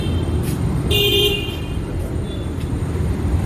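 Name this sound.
car horn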